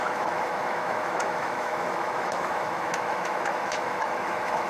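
Light, irregular clicks of plastic cable connectors being handled and pushed into a port of a four-port hobby battery charger, over a steady low hiss.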